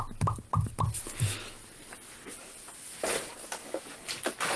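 A man's voice in a quick run of short sounds in the first second and a half, then a quiet room with a few faint taps.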